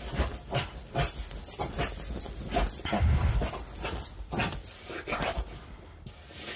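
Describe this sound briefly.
Border Collie in a grand mal seizure.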